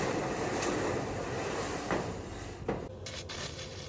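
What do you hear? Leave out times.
Corrugated metal roofing sheet sliding and scraping over the steel frame of a cage.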